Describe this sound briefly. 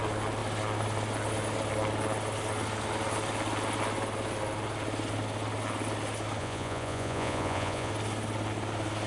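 Eurocopter AS532 Cougar twin-turbine military helicopter hovering low overhead: loud, steady rotor and turbine noise.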